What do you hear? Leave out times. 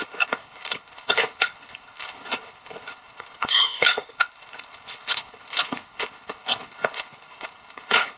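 Metal tire irons clinking, knocking and scraping against a scooter wheel rim as a tire is levered onto it by hand. The strokes are irregular, and a few ring briefly like struck metal.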